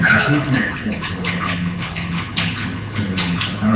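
Muffled voices coming through a phone on speakerphone, the other end of a call, over a low steady hum.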